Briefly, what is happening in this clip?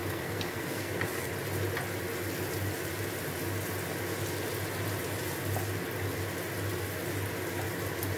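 Onions, garlic and ginger frying in butter and oil in a kadai, stirred with a wooden spatula: a steady sizzle over a constant low hum.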